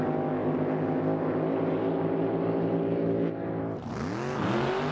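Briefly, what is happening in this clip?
Drag boats' supercharged V8 engines running flat out.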